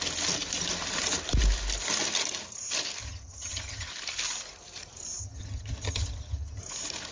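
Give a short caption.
Dry twigs rustling and crackling as they are handled and packed into a fire pit for kindling.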